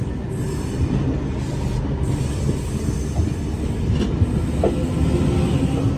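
Double-deck V-set intercity electric train rolling along the platform, its wheels rumbling on the rails, with a squealing tone building toward the end.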